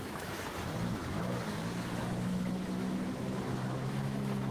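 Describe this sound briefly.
Sea-Doo Spark 3up personal watercraft's three-cylinder engine running, its pitch rising and falling again and again as the throttle is worked through tight turns, with the rush of water spray surging over it now and then.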